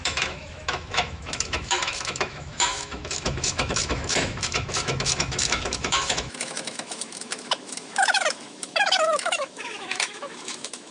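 Irregular metallic clicks and clinks of hand tools working on a pickup's front suspension for about the first half. Later come a few short, wavering animal calls.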